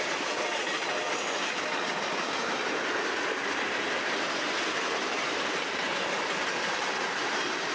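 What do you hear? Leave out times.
Freight train cars rolling past with steady wheel clatter on the rails.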